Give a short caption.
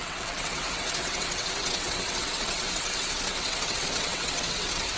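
N gauge model trains running on layout track: a steady rushing rattle of small metal wheels on the rails.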